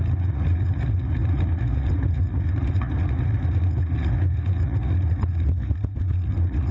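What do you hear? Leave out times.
Steady low rumble of a bicycle rolling along an asphalt path, picked up through a seat-mounted GoPro Hero 2 that shakes with the bike.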